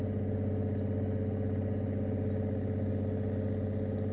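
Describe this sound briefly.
Steady low electrical hum on the webcam's audio feed, made of several held tones, under a continuous high, rapidly pulsing trill of insects. There are no calls or sudden sounds from the perched hawk.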